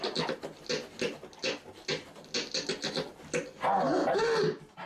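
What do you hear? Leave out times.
A person imitating a dog with their voice: rapid panting.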